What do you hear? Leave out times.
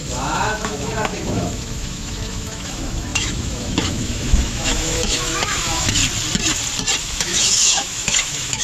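Spaghetti sauce sizzling in a pan as it is stirred, with the spoon clicking and scraping against the pan throughout.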